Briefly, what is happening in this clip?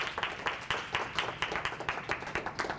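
A small audience clapping in welcome.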